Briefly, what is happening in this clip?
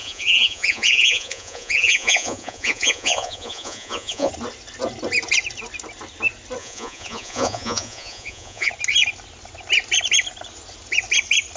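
Muscovy ducklings peeping: clusters of short, high chirps that come and go.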